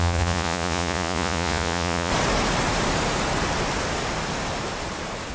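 Rainforest stream rushing over rocks: a steady, even hiss of running water that fades out gradually. A low steady hum stops under half a second in.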